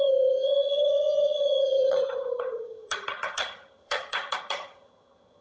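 A Kun opera singer holds one long sung note that slowly sinks in pitch. Near its end comes a string of quick plucked pipa notes in two short runs.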